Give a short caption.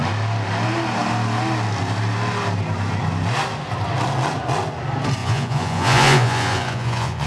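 Monster truck engine revving hard, its pitch climbing and dropping again and again.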